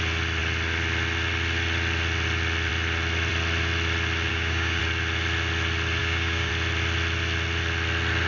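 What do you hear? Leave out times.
Parajet V3 paramotor engine, freshly rebuilt and tuned, running steadily in flight with a rushing hiss over it.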